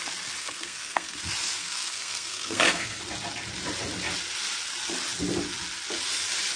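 Boiled instant noodles sizzling in hot oil and masala in a non-stick pan while a wooden spatula stirs and tosses them, scraping against the pan. There is a brief louder knock about two and a half seconds in.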